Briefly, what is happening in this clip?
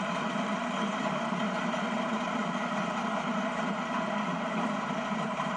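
Ford tractor engine running steadily while it powers a one-row International Harvester corn picker that is picking ear corn. The engine and picker together make an even, unchanging machine drone with a steady hum.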